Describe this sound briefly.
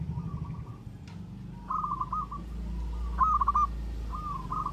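Zebra dove (perkutut) singing.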